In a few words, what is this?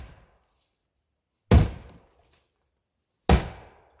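hammer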